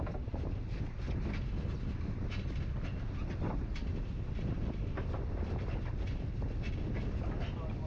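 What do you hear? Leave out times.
Wind buffeting an action-camera microphone on an open boat at sea, a steady low rumble with gusty knocks, and faint voices calling out now and then.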